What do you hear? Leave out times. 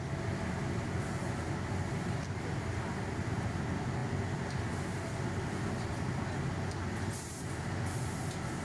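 Heliot Socksteam-MIDI sock boarding machine and factory machinery running: a steady low mechanical hum broken by short hisses.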